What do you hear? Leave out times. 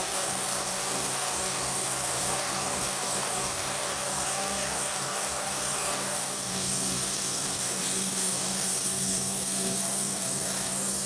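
Gas string trimmer (weedeater) engine running steadily at high speed while edging grass along a concrete sidewalk.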